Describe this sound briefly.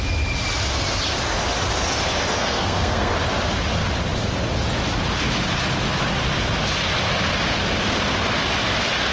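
Boeing C-17A Globemaster III's four Pratt & Whitney F117 turbofans running through touchdown and landing rollout, a dense jet rush.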